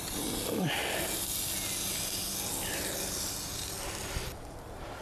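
Raw whole chicken sizzling as it is set onto the hot chicken stand in a Cobb grill: a steady hiss that cuts off suddenly near the end. About half a second in, a short sound slides down in pitch.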